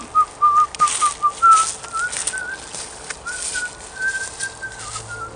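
A person whistling a casual tune in short, wavering notes, alongside the swishing footsteps of someone walking through forest undergrowth.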